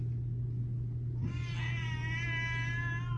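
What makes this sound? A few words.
cat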